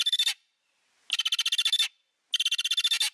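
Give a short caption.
Vulturine guineafowl calling.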